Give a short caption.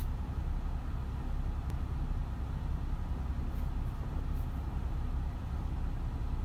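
Steady low rumble of a car's running engine heard from inside the cabin.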